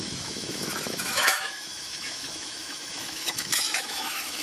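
Metal ladle clinking and scraping against a handi pot of mutton curry as the spices are stirred in, with a few sharp clinks about one and a half seconds in and again near the end.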